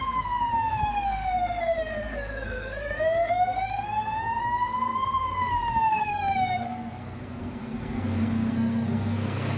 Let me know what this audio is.
Sound effects > Vehicles
12s sound of ambulance siren